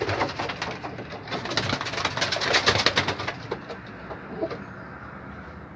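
Racing homing pigeons cooing in a wooden loft, with a louder stretch of rapid fluttering noise from about a half to three and a half seconds in.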